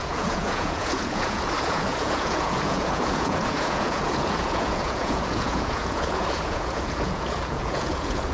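Steady wash of sea water and wind on the microphone, with a few faint clicks.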